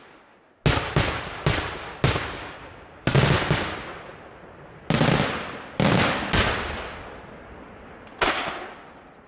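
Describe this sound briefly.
Daytime fireworks: aerial shells bursting overhead in a rapid, irregular string of loud bangs, sometimes two or three close together, each trailing off in an echo.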